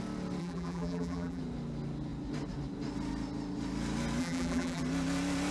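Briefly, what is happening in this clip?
A Trans Am TA2 race car's V8 heard from inside the cockpit. The engine note falls steadily as the car brakes hard from high revs, about 6,600 rpm, down to about 3,500 rpm for a slow corner.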